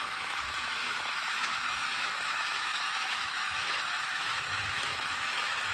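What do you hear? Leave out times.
Battery-powered shark toy car driving itself along, its small motor and plastic gears giving a steady rattling whir.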